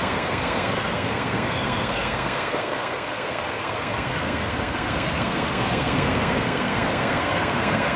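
Small waves breaking and washing up on a sandy lakeshore, a steady rush of surf with an uneven low rumble of wind on the microphone.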